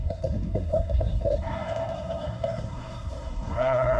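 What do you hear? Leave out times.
Bells on a moving flock of sheep clinking irregularly.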